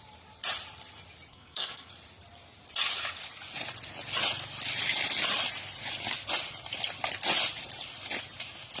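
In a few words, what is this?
blade cutting grass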